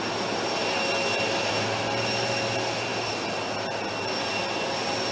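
Steady jet engine noise from aircraft on the apron: a rushing hiss with a high, thin whistle over it.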